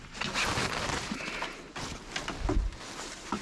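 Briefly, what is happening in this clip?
A hooked Israeli carp splashing at the water's surface as it is played in and scooped into a landing net, with sloshing and dripping water.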